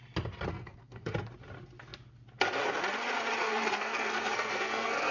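A few clicks and knocks as the blender cup is handled and fitted to its base. About two and a half seconds in, a personal blender's motor starts suddenly and runs steadily, its pitch rising a little as it gets up to speed, blending a smoothie of frozen fruit and nuts.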